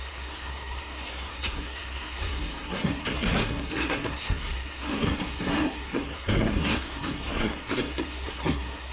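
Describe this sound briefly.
Handling and unwrapping a plastic-wrapped wooden shipping crate.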